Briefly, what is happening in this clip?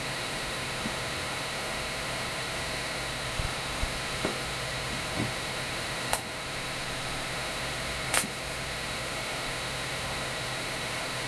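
Steady electrical hum with several fixed tones, unchanging throughout.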